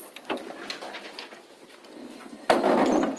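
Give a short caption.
Handling noise of a handheld phone camera being picked up and carried, mixed with irregular knocks and clatter of classroom chairs and desks.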